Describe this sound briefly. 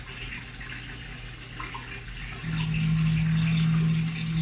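Aquarium submersible pump and filter running: water splashes and trickles steadily over a low electric hum.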